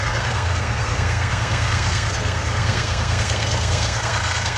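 Armoured military vehicles running their engines, a steady, loud sound with no let-up.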